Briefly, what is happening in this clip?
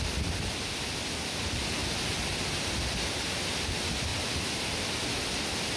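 A waterfall rushing in a dense, steady roar of falling water.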